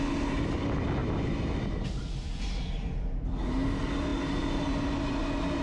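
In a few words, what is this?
hand dryer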